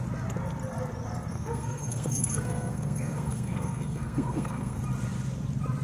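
Dogs playing rough together: scuffling paws and body contact over a steady low hum, with one short sharp high sound about two seconds in.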